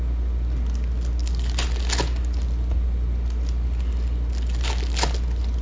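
Foil trading-card pack wrapper crinkling and tearing open in a few short bursts, over a steady low hum.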